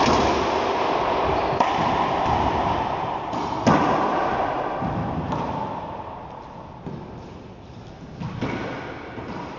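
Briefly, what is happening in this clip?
Racquetball being struck by racquets and rebounding off the court walls and floor during a rally.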